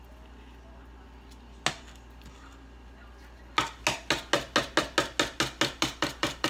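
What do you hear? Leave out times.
A spatula being rapped against the rim of a mixing bowl to knock the cake batter off it.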